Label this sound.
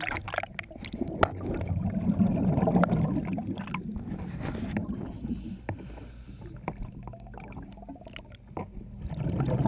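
bubbles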